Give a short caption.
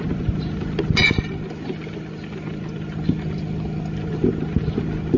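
Salad being tossed in a stainless steel bowl with a spatula and a spoon: scattered soft knocks and clinks against the bowl.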